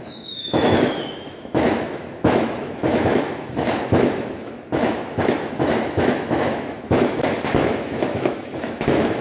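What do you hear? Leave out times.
Fireworks going off in a continuous barrage of bangs and crackles that come in surging clusters.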